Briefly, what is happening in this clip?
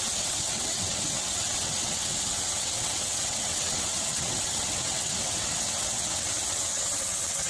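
Industrial hammer mill and its discharge conveyor running steadily while breaking up spent shotgun shells, a loud continuous mechanical noise with a strong high hiss and a rumble underneath.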